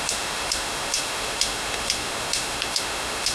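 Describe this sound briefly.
Carbon-steel Opinel No. 8 knife struck against a flint to throw sparks, flint-and-steel style.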